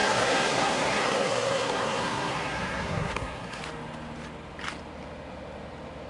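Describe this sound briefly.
2002 Lexus ES300's 3.0-litre V6 engine idling steadily, heard close up with a clear steady tone over its hum.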